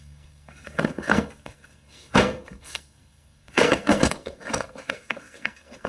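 Steel brake caliper piston wind-back tools and adapter discs knocking and clinking as they are set into a plastic tool case: scattered knocks, a sharp one about two seconds in and a quick cluster about three and a half seconds in.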